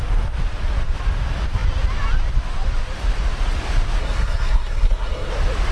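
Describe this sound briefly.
Wind buffeting the microphone in an uneven low rumble, over the steady wash of small waves breaking on the shore.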